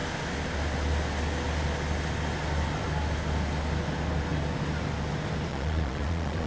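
Steady low rumble of a moving ship's engines, with an even hiss of wind and water over it.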